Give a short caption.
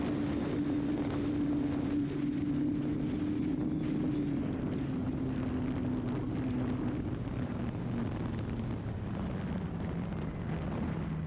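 FMS Super EZ RC plane's electric motor and propeller whining steadily in flight, heard from a camera on the plane, with wind rushing past.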